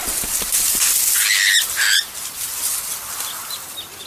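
Bushes rustling and crackling as a monkey bursts out, with two short shrill monkey screeches about one and a half and two seconds in; then only a faint hiss remains.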